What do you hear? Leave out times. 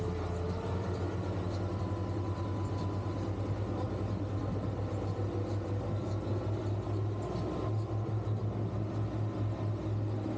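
Twin Suzuki 200 hp outboard motors running steadily with the boat under way, a constant low hum over the rush of the churning wake.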